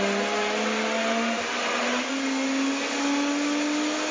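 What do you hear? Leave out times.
Countertop blender running on a smoothie setting, grinding frozen mango, coconut milk and ice while a tamper is pushed down through the lid.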